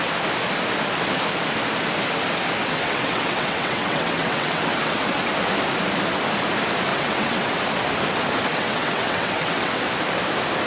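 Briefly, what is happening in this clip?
Mountain torrent rushing over boulders in a narrow rock gorge, a loud, steady roar of white water.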